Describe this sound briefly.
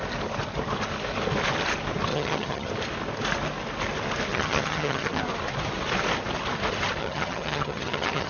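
Outdoor noise on a small boat: wind buffeting the microphone in uneven gusts over a steady low rumble of the boat.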